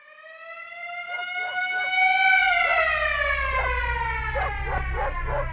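A wailing alarm siren fades in from silence, its pitch rising slowly for about three seconds and then sinking slowly. A low rumble joins about halfway, and short sharp sounds are scattered over the wail.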